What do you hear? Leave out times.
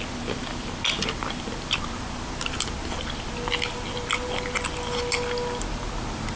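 Close-up chewing and biting while eating, with scattered sharp clicks.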